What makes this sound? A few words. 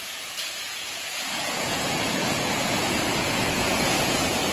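ocean waves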